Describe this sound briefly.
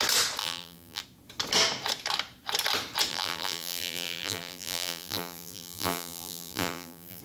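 Irregular clicks and light metal clunks as the Norton Commando's engine is rolled over by hand, brought up on compression to find the timing mark.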